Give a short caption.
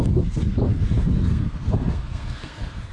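Wind buffeting the camera microphone: a loud, irregular low rumble, with scattered short knocks from the handheld camera being moved.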